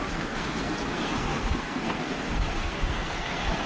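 Wind blowing over the microphone: an uneven low rumble over a steady hiss.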